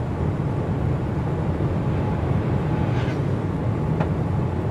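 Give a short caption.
Jet airliner taking off, heard from inside the cabin: the engines at takeoff power with a loud, steady low rumble through the takeoff and climb-out.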